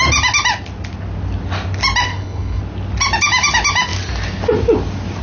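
Squeaker in a plush dog toy squeaking in three quick runs of rapid squeaks, the first at the start, one about two seconds in and a longer one about three seconds in. Near the end come two short, lower sounds.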